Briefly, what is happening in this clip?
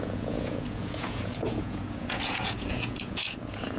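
Kitten purring loudly and continuously while being petted, a motorboat-like rumble pulsing evenly with its breathing.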